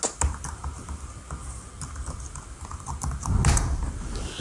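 Laptop keyboard typing: faint, scattered key clicks, with a harder tap about three and a half seconds in.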